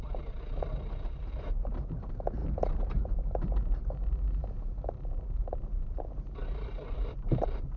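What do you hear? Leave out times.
Car cabin sound while driving over a rough dirt and gravel track: a steady low rumble of engine and tyres, with frequent small knocks and rattles as the car rides over ruts and stones.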